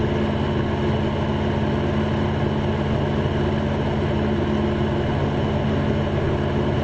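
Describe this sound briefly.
Piper J3 Cub's engine and propeller running steadily in flight, a constant drone with no change in pitch, over a broad rush of air.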